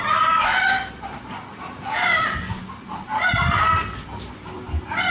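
A series of short, pitched animal cries, about four or five of them, each under a second long and spaced roughly a second and a half apart.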